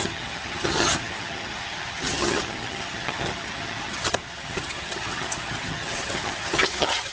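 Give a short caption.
A cardboard package being opened by hand: a series of short scraping and rustling strokes of cardboard and packing material, with a couple of sharp clicks.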